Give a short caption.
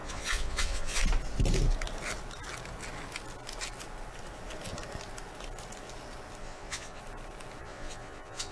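Foil wrapper of a 2022 Topps Inception trading card pack being torn open and crinkled by gloved hands.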